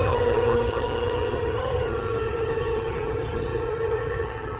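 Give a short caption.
Radio-controlled RSV Raptor boat's Lehner 3040-10 brushless electric motor, on a 10S battery, whining at speed.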